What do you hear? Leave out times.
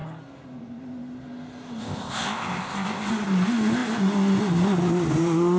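Rally cars at speed on a gravel stage, one after another: engines revving hard and changing gear, with tyre and gravel noise.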